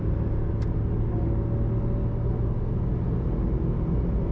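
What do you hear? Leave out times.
Opel Corsa C's 1.0-litre three-cylinder petrol engine heard from inside the cabin at high revs under hard acceleration, shifting up through the gears as speed builds. Road and wind noise run beneath it.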